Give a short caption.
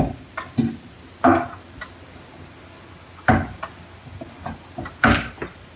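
Wooden spatula knocking and scraping against a frying pan while stirring and scooping vegetable stuffing: a dozen or so irregular clacks, some louder than others.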